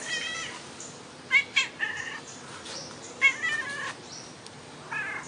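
Orange tabby domestic cat meowing repeatedly, four or five calls spaced about a second apart.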